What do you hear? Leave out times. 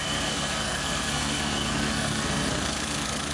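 MBB Bo 105 twin-turbine helicopter running: loud, steady rotor and engine noise with a constant high turbine whine over it.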